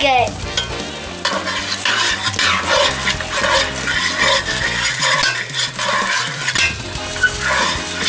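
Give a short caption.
A spoon stirring and scraping through chopped onions, peppers and tomatoes in a heavy enamelled pot on a gas grill, the vegetables sizzling as they sauté. Irregular small clicks of the spoon on the pot.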